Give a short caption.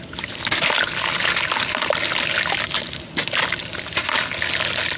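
Hands squeezing and crumbling lumps of wet, gritty red dirt in a tub of muddy water: gritty crackling mixed with sloshing and dribbling water.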